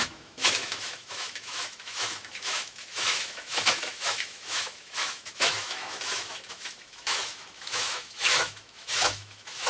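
A hand brush sweeping over wooden boards in quick, repeated strokes of about two a second, brushing dust and debris off a plank table and shelf.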